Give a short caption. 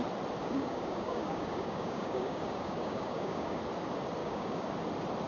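Steady rushing background noise.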